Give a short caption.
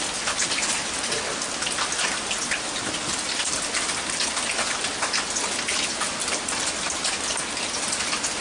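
Steady rain falling, with many separate drops ticking and pattering on hard surfaces close by.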